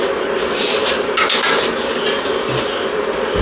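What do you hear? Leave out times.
Sheets of kraft paper being handled and laid on a heat press platen.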